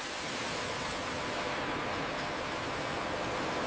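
Spray nozzles jetting water down onto crushed glass cullet as it is washed: a steady hiss of spraying and splashing water.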